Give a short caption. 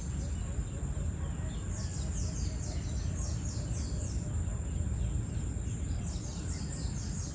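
Outdoor evening ambience.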